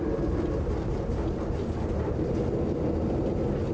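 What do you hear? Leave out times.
Nanbu Jūkan Railway rail bus heard from inside the cab while running: a steady engine drone mixed with wheels rumbling on the rails, with occasional faint clicks.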